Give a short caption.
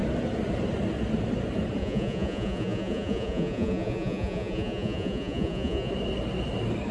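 R160 subway train arriving at a station platform: a steady rumble of steel wheels on the rails.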